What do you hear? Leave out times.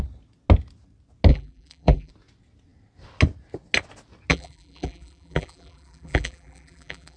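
Hand tools digging stony soil.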